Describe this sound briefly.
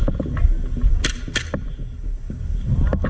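A player's footsteps and gear rustling, picked up by a body-worn camera while moving through an indoor arena.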